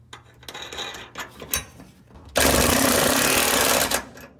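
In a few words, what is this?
impact wrench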